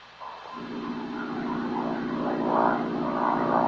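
A single-engine propeller plane's engine droning steadily in flight. It fades in about half a second in and grows louder.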